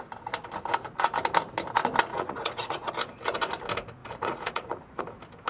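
Hand ratchet wrench clicking in quick runs as a seat-belt mounting bolt is run into a threaded hole in a car's roof rail.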